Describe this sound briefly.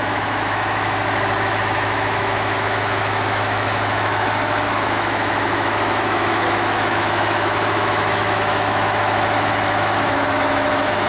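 An engine running steadily at idle with a constant low hum.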